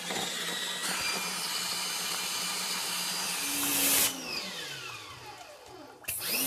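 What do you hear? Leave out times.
Electric motor of drain-clearing equipment working a clogged sink drain line.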